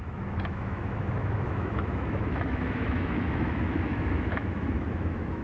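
A steady low rumbling hum with a few faint clicks scattered through it.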